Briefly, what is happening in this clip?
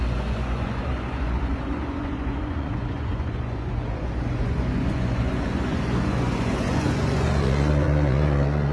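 Heavy truck engines running close by in stopped traffic, the low engine note shifting up and down in pitch as vehicles rev and move, with indistinct voices in the background.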